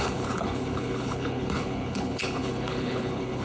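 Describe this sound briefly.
A fork clicking against a plastic takeout salad bowl a handful of times, with pauses between, over a low steady hum.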